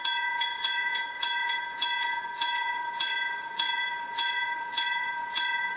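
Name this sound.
crossing bell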